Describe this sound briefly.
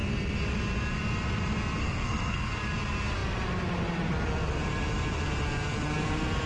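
A racing kart's engine heard from onboard at full race pace, its pitch climbing and falling over and over as it accelerates and eases off.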